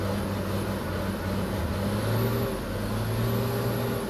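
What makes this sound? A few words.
dump truck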